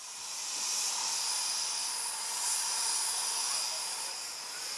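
Narrow-gauge steam locomotive letting off steam: a steady hiss that fades in over about the first second.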